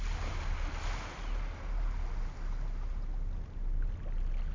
wavelets on a landing ramp ... lavalier mics clipped to baseball cap ... background noise ... traffic ... boats ... rain ... bird call from oystercatcher ... lesser black-backed gull ... herring gull ... golden plover ... redshank ...